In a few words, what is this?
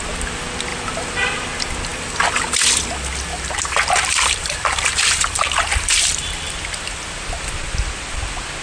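clicks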